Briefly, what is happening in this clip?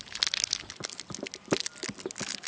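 Small plastic sachet crinkling and crackling as it is handled and torn open by hand: a dense run of short, sharp crackles.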